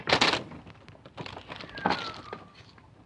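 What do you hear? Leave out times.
Knocks and thunks from a fishing rod and spinning reel being handled on a boat.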